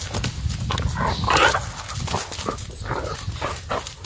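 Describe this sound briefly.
Two Jindo dogs play-fighting, with several short vocal noises amid scuffling and crunching on snow.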